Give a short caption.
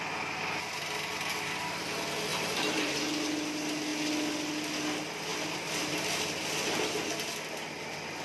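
Small single-cylinder petrol engine driving a forage chopper, running steadily while green grass is fed through the blades and chopped.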